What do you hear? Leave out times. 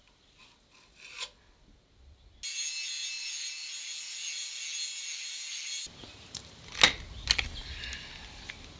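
Hand work on a steel bracket for a truck frame: light scraping and tool clicks.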